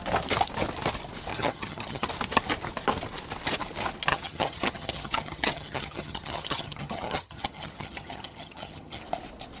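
Hooves of a string of pack mules clopping on a rocky trail as they pass close by: a quick, uneven run of sharp clops that thins out and drops in level after about seven seconds.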